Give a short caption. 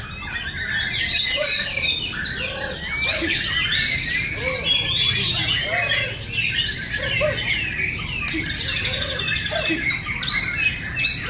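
Many caged white-rumped shamas singing at once: a dense, continuous tangle of overlapping high whistles, trills and chatter.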